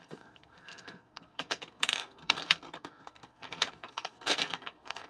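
Knob of a small plastic toy gumball machine bank being turned: a run of plastic clicks and rattles in several bursts starting about a second in, the loudest near the end, as the mechanism works a gumball out into the chute.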